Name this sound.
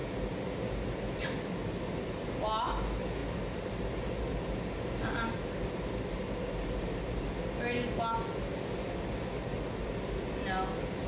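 vocalization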